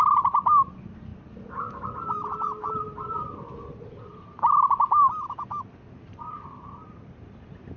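Young zebra dove (perkutut) singing: two loud bursts of rapid staccato cooing notes about four seconds apart, with softer cooing phrases between and after them.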